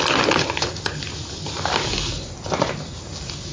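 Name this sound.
plastic bag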